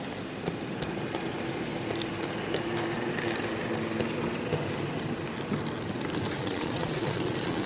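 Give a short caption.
HO-scale model train running past close by: the locomotive motors running and the wagon wheels rolling on the track, with many fine clicks, growing louder to a peak.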